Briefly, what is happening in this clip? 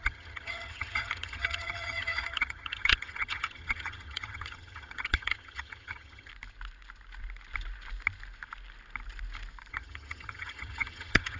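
Orange 223 downhill mountain bike ridden at speed down a wet, rough trail, heard from a helmet camera: constant rattling knocks and clicks from the bike over the bumpy ground, over a steady rush of tyre and wind noise.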